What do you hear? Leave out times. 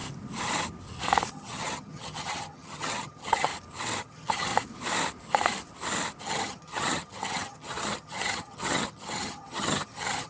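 Sycamore bow drill at work.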